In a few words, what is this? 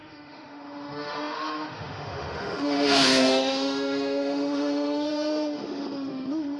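rally car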